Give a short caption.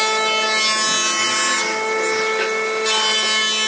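Handheld power drill boring into a pine board, the bit rasping through the wood in a couple of stretches, over a steady hum of several held tones.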